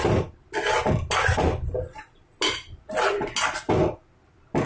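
Metal spoon stirring thick curry gravy and scraping against the sides and bottom of an aluminium pot, in about seven separate strokes with a short pause midway.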